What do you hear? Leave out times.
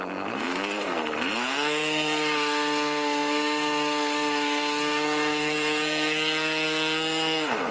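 Irvine 20 model-aircraft diesel engine turning a 10x6 propeller.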